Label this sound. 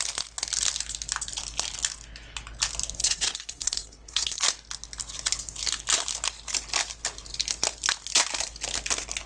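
wrapper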